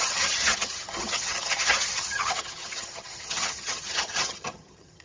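Crumpled newspaper wiping across a window pane sprayed with glass cleaner: a rapid, scratchy rubbing of paper on glass that stops about four seconds in.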